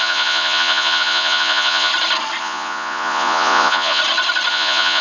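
Car engine started and running at idle with an even beat, growing louder for a moment about three and a half seconds in. It runs normally, with no fault to be heard.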